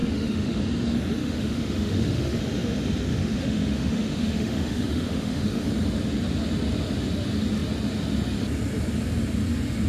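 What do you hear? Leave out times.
Steady low drone of a moored warship's machinery and ventilation, with a faint murmur of voices under it.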